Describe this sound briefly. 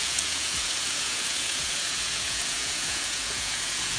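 Raw minced beef sizzling steadily as it fries in a non-stick frying pan.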